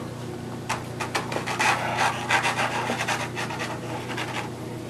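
Drawing on paper: a run of quick, uneven scratchy strokes as the tool is rubbed back and forth, busiest in the middle and thinning out near the end, over a faint steady hum.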